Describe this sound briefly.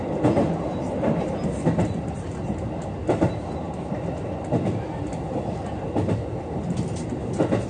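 JR 221 series electric train running, heard from inside the car behind the cab.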